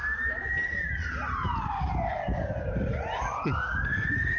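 A siren wailing: the pitch rises over about a second, holds briefly, then falls slowly, and starts rising again about three seconds in.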